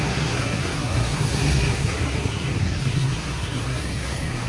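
Busy street traffic of motor scooters and cars running past, swelling louder in the middle as a vehicle passes close.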